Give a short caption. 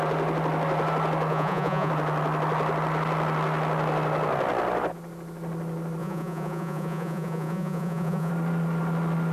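Bell UH-1 Huey helicopters running close by: a loud, steady drone of turbine and rotor with a constant low hum.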